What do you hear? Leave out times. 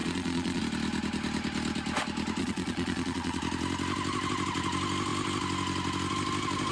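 Race motorcycle engine running at a steady idle.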